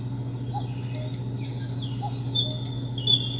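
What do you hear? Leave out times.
Wild birds chirping and whistling.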